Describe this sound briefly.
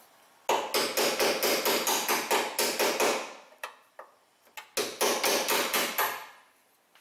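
Ball-peen hammer rapidly tapping a steel punch to drive ground-out steel-core rivets through the rear door's sheet metal.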